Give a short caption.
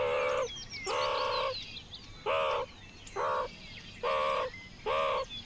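Ducks calling: rapid chattering calls broken by a short gap.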